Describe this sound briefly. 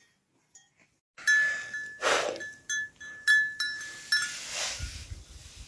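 Small metal bells clinking faintly.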